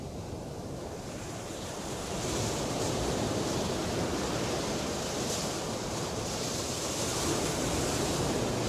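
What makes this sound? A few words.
ocean waves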